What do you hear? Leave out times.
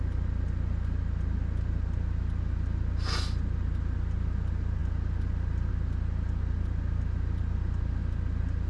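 Steady low rumble inside a Subaru WRX's cabin: engine and road noise.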